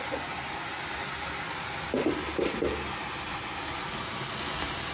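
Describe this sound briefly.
Chopped spinach sizzling in a steel kadai as a spatula stirs and turns it, with scattered metallic clinks and knocks against the pan.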